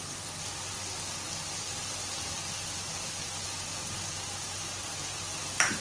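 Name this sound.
frying food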